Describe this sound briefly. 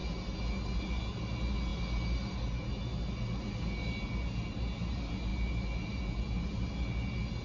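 Antonov An-124's four Progress D-18T turbofans running at taxi power.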